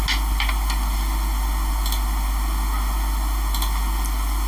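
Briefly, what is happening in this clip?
Computer keyboard typing in short, irregular bursts of key clicks while code is edited, over a steady low hum.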